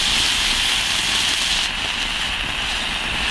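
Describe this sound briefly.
Four Bengal fire fountains (Pyroland Elfenfeuer Regenbogen Edition) burning together with a steady hiss.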